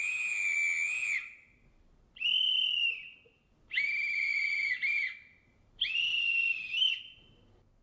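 Conductor's whistle sound samples, in several variants, played from the ESU LokSound 5 sound decoder through the loudspeaker of a gauge 1 model steam locomotive. There are four short, high whistle blasts with pauses between them, and a fifth begins at the very end.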